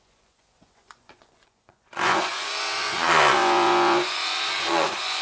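Corded Bosch rotary hammer with a chisel bit chipping stucco off a wall. After a couple of seconds of faint handling clicks it starts suddenly and runs loud, surging about three times, with its pitch sagging at each surge.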